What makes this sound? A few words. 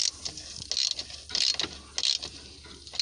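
diesel engine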